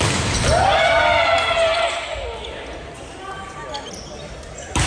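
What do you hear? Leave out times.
Players shouting and calling out in a reverberant gymnasium, mixed with sharp thuds of a volleyball being struck and bouncing on the court floor.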